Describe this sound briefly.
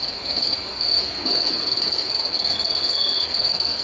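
Crickets trilling steadily at a high pitch.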